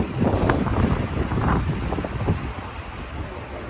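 Wind on the phone microphone: a steady low rumble, with a few faint knocks from the phone being handled as it moves.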